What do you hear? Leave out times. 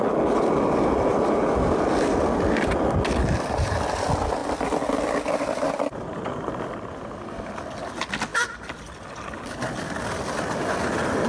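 Skateboard wheels rolling over rough asphalt.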